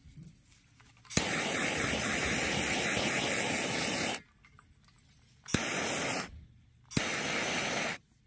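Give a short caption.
Handheld blowtorch fired in about eight short bursts, each opening with a sharp click and cutting off abruptly, the flame hissing while it shrinks heat-shrink splice tubes on submersible pump cable.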